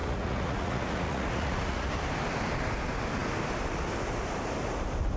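Heavy storm surf on the sea, a steady loud rush, with strong wind buffeting the microphone.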